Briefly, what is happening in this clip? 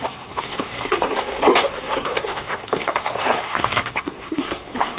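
Diamond painting canvas and its paper cover sheet rustling and crackling irregularly as they are rolled up by hand.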